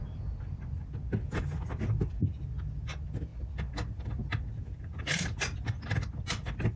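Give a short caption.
Scattered clicks, clinks and knocks of hand tools and metal hardware while a throttle pedal is being mounted, with a few sharper knocks spread through.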